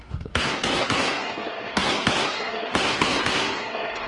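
Automatic small-arms fire in long bursts: a few faint single shots, then a loud burst about half a second in, with fresh bursts starting at about two and three seconds, each running into the next.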